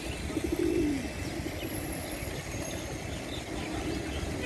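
A flock of feral pigeons cooing, loudest about a second in, over a steady low rumble of the surroundings.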